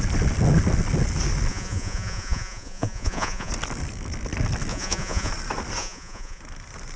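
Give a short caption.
Wind buffeting the microphone over the rattle and clatter of a mountain bike riding a rough trail, with scattered knocks.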